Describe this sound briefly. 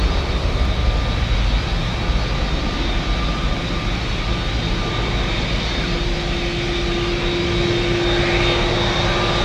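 Jet airliner's engines running, a continuous rush with a steady high whine.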